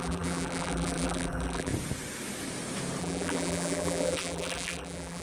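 Steady low street and wind rumble that eases about one and a half seconds in as the doorway is passed, with a few sharp clatters near the end.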